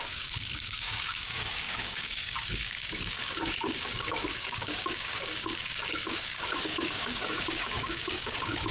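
Fresh flushing water pouring off a Yamaha four-stroke outboard: a steady splashing hiss with many small irregular splats as the water pump indicator stream and the water off the lower unit hit the ground, the outboard being flushed of salt water.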